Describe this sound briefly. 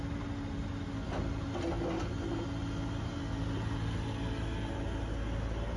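Bobcat E50 mini excavator's 49.5 HP Doosan diesel running steadily under hydraulic load as the boom, bucket and upper structure are worked. A few sharp metallic knocks come from the machine.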